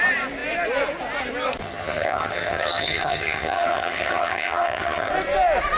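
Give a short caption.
Young footballers' voices shouting and calling to each other across the pitch, many overlapping cries.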